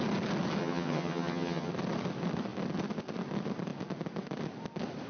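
Fireworks finale barrage: many shells bursting at once, their reports and crackling stars running together into a continuous din. It thins to separate pops and crackles over the last couple of seconds.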